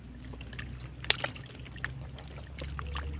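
Water trickling and splashing in small, irregular splashes and drips, with a sharper splash a little under one and a half seconds in.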